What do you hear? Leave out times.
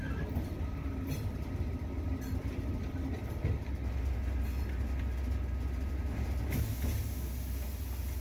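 EMD GL18B locomotive's eight-cylinder EMD 645 two-stroke diesel running steadily, heard from inside the cab as it rolls along, with the wheels knocking irregularly over rail joints and switches.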